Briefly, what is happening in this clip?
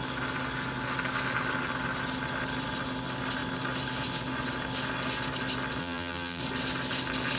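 Handheld fiber laser welder at 1000 W firing continuously into thin stainless steel sheet: a steady hiss with a high whistle as the beam burns through the sheet and fuses it again behind itself.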